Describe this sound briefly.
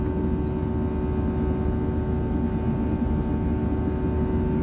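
Cabin noise of an Airbus A320-214 in its climb after takeoff, heard from a window seat over the wing: the CFM56-5B engines running at steady climb power, a loud, even rumble with several steady humming tones over it.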